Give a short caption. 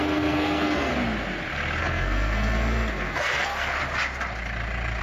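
Case backhoe loader's diesel engine running under load, revving up and easing off several times as the loader works. Sharp cracks and crunches of wood and siding come through a few times as the bucket pushes into the barn wall.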